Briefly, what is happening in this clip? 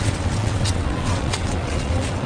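Steady low rumble of street traffic, with scattered sharp light clicks and taps.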